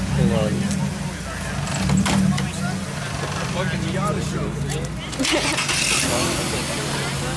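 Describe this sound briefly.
A car engine idling steadily, with crowd voices over it and a few sharp knocks.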